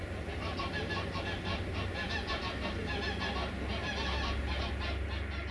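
A flock of birds calling, many short calls several a second, with a low steady rumble underneath.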